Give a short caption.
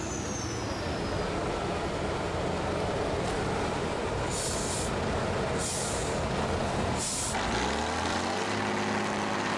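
Heavy diesel truck engine revving up and down under load.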